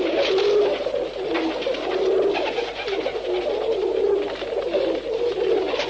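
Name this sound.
pigeon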